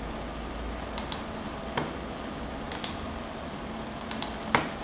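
Computer mouse button clicks: about eight short, sharp clicks, several in quick pairs, the loudest near the end.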